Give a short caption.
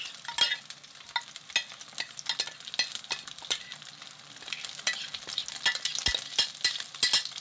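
Oil sizzling in a frying pan: a steady hiss with many sharp crackles and pops.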